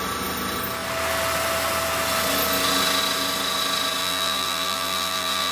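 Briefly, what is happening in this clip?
Kalamazoo K20SW 20-inch wet abrasive cut-off saw running, its abrasive wheel grinding through a solid copper block under coolant spray: a steady whine over a grinding hiss.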